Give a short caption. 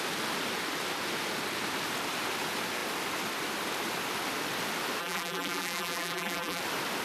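A small, clear mountain river rushing and splashing over boulders in a steady, unbroken stream of water noise.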